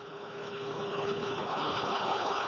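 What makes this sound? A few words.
vacuum cleaner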